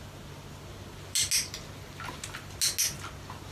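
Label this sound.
clicker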